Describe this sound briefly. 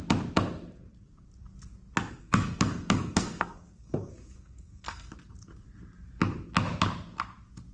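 Hammer tapping a small screwdriver into the slots of bronze screws in a wooden boat hull plank, cleaning them out.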